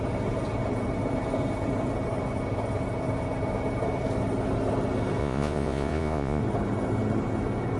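A steady hum and rumble of background noise with a thin high tone, and a single faint click a little over halfway through.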